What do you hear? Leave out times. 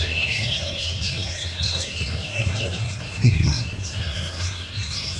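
A chorus of many small birds chirping and twittering at once, a dense run of quick, high calls overlapping throughout.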